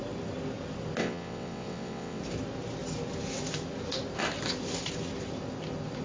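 Handling sounds on a tabletop with a glass plate and a squeeze bottle. There is a sharp tap about a second in and a soft rustle, then two sharp clicks close together a little past halfway, the second the loudest.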